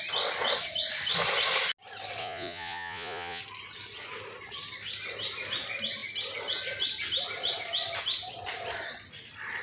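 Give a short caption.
Milk squirting from a cow's teats into a plastic jug during hand milking.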